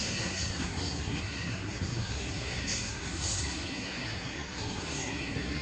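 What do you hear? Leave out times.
Florida East Coast Railway double-stack intermodal well cars rolling past close by: a loud, steady rumble of steel wheels on rail, with a faint wheel squeal and a few sharp clicks.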